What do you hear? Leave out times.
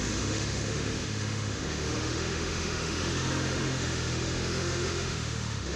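Small 90cc youth racing quad engine revving hard, its pitch rising and falling again and again as the throttle is opened and eased off.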